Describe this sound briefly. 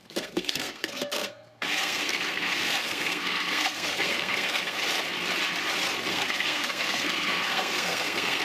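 Electric cement mixer turning a perforated stainless-steel washing-machine drum used as a sieve, with construction ballast tumbling and rattling inside as the sand is sifted out through the holes.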